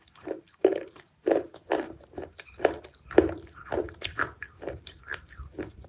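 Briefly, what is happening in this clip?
Close-up chewing and crunching of a piece of chocolate bar.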